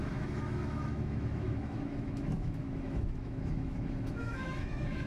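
Tour bus engine and road noise heard from inside the cab while driving, a steady low rumble.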